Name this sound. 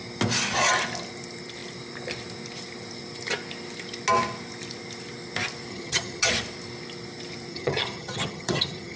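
cooking utensil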